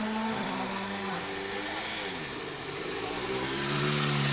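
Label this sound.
rally car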